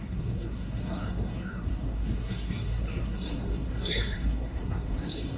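Birds giving scattered short chirps and calls over a steady low background rumble.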